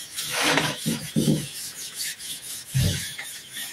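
Whiteboard eraser rubbing across the board in a few short, faint wiping strokes.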